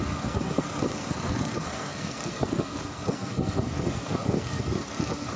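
Engine idling, a continuous low running sound with uneven pulses.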